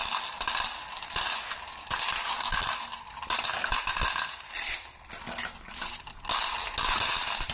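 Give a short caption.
Glass marbles clicking and clattering against one another and a bowl as they are dropped in and roll around.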